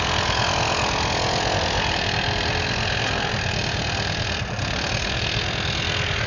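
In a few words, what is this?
ATV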